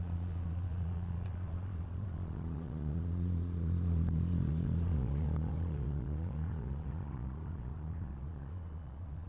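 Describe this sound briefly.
Road traffic.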